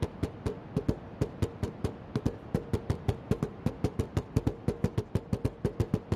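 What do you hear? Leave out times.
Nunchaku drumming: drums struck with a pair of nunchaku in a steady rhythm.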